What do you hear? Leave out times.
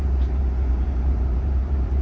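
Steady low rumble of a coach bus heard from inside its passenger cabin.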